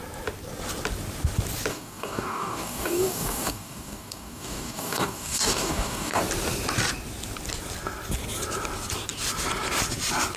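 Scissors snipping through the road's camber piece, with a scatter of sharp clicks and small handling sounds; the loudest snips come just past the middle.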